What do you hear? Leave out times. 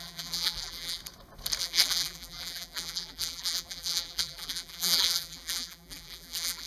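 A hand rolling a rope of homemade air-dry clay back and forth on a paper-covered table: faint, irregular rustling and crinkling of the paper under the palm.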